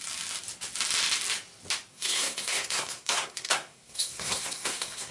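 Plastic bubble wrap rustling as it is unrolled and pressed flat by hand, in irregular stretches with short pauses about one and a half and three and a half seconds in.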